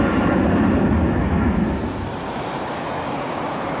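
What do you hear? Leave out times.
Twin-engine widebody jet airliner climbing out overhead after takeoff: loud jet engine noise with a fan whine that slowly falls in pitch as the aircraft passes and moves away.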